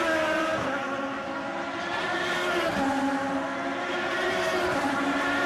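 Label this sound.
race car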